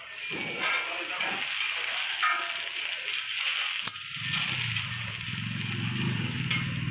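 Masala dosas sizzling on a hot flat iron griddle while a metal spatula scrapes under them to lift and roll them, with a sharp click about three and a half seconds in. A low steady hum joins at about the same time.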